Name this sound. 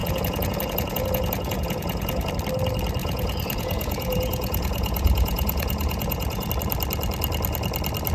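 model steam engine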